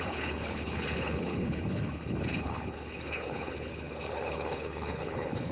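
Helicopter flying close by: loud, steady rotor and engine noise over a constant low drone.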